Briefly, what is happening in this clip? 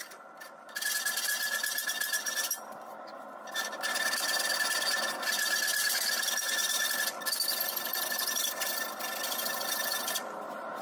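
Steel hand file rasping in repeated back-and-forth strokes over a forged half-inch steel round bar, smoothing its edges, with a few short pauses in the filing.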